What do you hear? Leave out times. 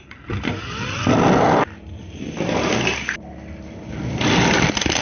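Plastic toy vehicles being handled and rattled close to the microphone. The noise comes in five loud bursts of rattling and scraping.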